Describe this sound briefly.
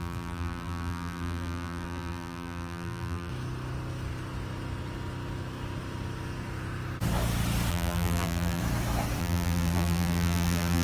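A pressure washer spraying water onto a semi truck's cab as a steady hiss, over an engine running steadily.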